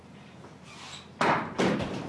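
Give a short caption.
BMX bike banging and clattering on the wooden floor of an empty semi-trailer: a string of sharp knocks that echo in the hollow box.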